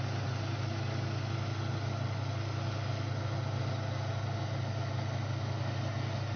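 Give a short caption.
Carlton tracked stump grinder's engine running at a steady pitch.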